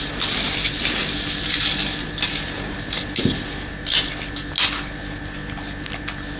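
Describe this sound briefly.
Dry, brittle flatbread being broken and crumbled by hand into a bowl of yogurt soup.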